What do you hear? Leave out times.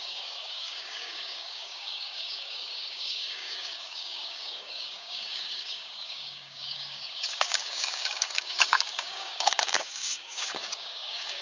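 Cut branch sticks knocking and clacking together as they are handled in the pile.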